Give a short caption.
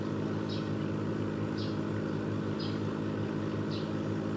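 Steady electric hum of an aquarium pump.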